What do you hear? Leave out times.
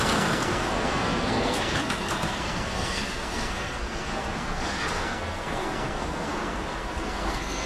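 Electric train running on the rails: a steady rumble of wheels and running gear that eases off slowly, with a low hum underneath in the later part.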